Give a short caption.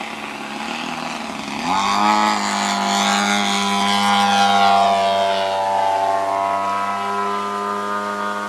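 The 120cc two-stroke petrol engine of a Goldwing Corvus Racer RC aerobatic plane running hard in flight.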